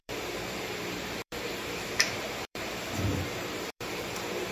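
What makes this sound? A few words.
room noise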